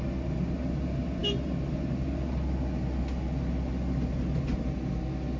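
Komatsu PC78US mini excavator's four-cylinder diesel engine running steadily while the arm and bucket dig into soil, heard from inside the cab. A single sharp click about one and a half seconds in.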